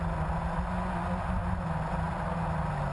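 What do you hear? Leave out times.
Blade 350QX quadcopter's brushless motors and propellers running steadily in flight, recorded close by the on-board camera: a loud, steady hum whose pitch wavers slightly as the throttle changes.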